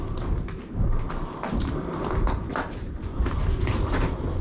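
Footsteps on a debris-strewn floor: irregular small clicks, knocks and crunches over a low rumble.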